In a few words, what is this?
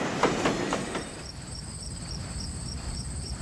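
machine noise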